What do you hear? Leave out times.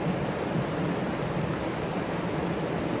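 Small waterfall cascading over rocks into a stream pool: a steady, close rush of white water.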